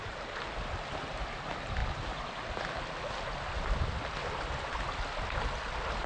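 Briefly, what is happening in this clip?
Shallow, stony stream babbling steadily over rocks, with a low wind rumble on the microphone and a few short ticks scattered through.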